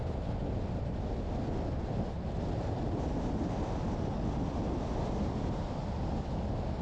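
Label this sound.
wind noise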